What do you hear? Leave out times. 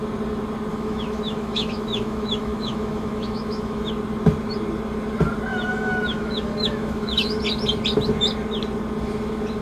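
Newly hatched chicks peeping inside an incubator.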